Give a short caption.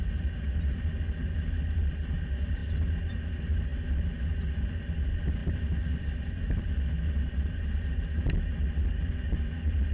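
Steady, loud wind rumble and road noise on a bicycle-mounted action camera's microphone while riding beside highway traffic, with cars passing. The audio is sped up twofold, raising its pitch, and a few brief clicks come through.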